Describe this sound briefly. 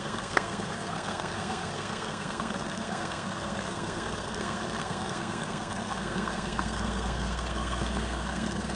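Water swirling and draining down a whirlpool vortex over a steady motor hum.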